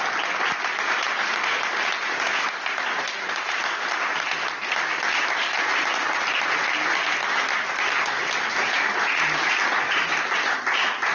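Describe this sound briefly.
Audience applauding.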